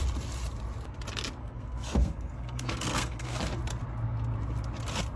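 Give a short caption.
Groceries being loaded into a car's rear cargo area: irregular knocks and thumps as bags and boxes are set down, plastic bags rustling and a key fob jangling, over a steady low rumble.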